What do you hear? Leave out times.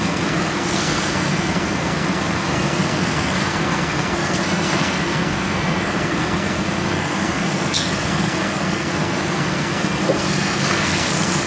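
Kitchen range hood fan running with a steady hum.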